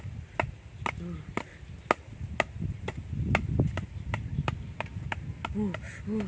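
Knife or cleaver chopping on a cutting board, in steady strokes about two a second.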